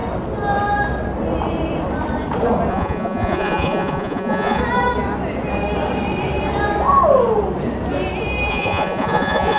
Buda Castle
Impressions of autumn tourism in Budapest. From the chestnut vendour via a guided tour in spanish to the hungarian folk singer under the colonnades.